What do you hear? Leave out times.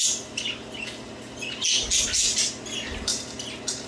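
Budgerigars chattering and warbling.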